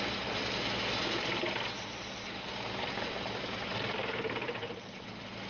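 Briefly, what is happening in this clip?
Pezzolato PTH 30/50 wood chipper, driven by a tractor through a shaft, running and chipping logs drawn in by its mechanical feed.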